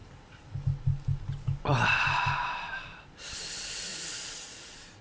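A man breathing hard against the burn of a ghost pepper. First a run of quick puffing breaths, then a short groan, then a long hissing breath of about two seconds.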